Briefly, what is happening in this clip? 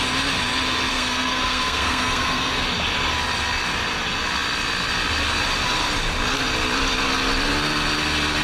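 Dirt bike engine running at speed under heavy wind and road noise.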